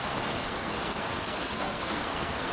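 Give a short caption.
Steady rain falling on a surface: an even hiss with scattered sharp drop ticks.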